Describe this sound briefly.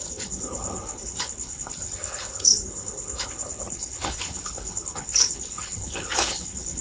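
Close-miked hand-eating sounds.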